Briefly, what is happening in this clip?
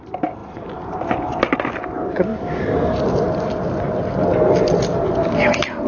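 Skateboard wheels rolling over rough asphalt with a thin steady whine.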